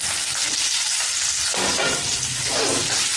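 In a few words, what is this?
frying pan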